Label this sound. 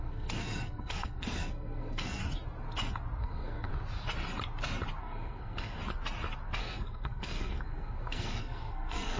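spray can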